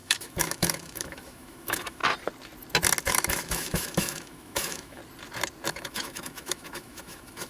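Irregular light clicking and ticking from a 3D-printed worm gear on a steel shaft spun by hand in its ball bearings, with nothing else attached. The clicking seems to come from the bearings, but several sets of bearings all made the same noise, so its cause is unknown.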